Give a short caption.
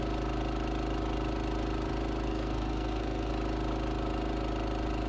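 Small boat's outboard motor running steadily under way at an even pitch, with the rush of the hull through the water.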